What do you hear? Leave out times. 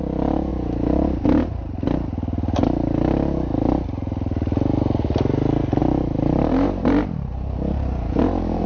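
KTM dirt-bike engine running steadily while riding.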